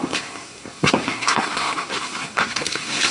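A sheet of cardstock being handled and folded by hand: paper rustling and sliding, with a few short, sharp crinkles and taps, the loudest about two and a half seconds in.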